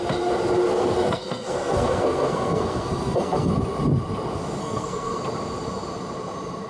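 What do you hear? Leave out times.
Kintetsu 23000-series Ise-Shima Liner electric train passing through a station at low speed, its wheels clicking steadily over the rail joints.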